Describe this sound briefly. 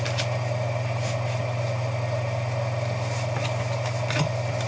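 Steady low electrical hum of a small room, with a few faint clicks of trading cards being handled and flipped.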